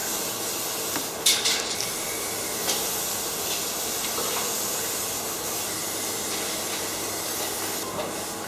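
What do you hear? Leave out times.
A steady, spray-like hiss, broken now and then by short soft knocks and clicks.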